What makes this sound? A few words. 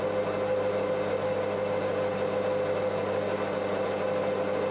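lathe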